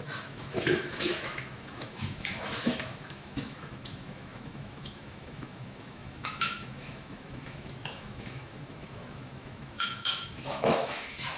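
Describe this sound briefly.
Wet mouth and chewing clicks while eating fried tempe. Later a metal spoon clinks and scrapes against a porcelain bowl as sambal kecap is spooned out.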